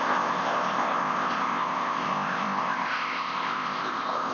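Rear tyres of a classic muscle car spinning in a burnout, giving a steady tyre squeal over the running engine.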